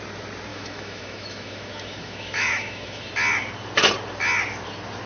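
A crow cawing three times, about one call a second, with a single sharp knock between the second and third caws that is the loudest sound.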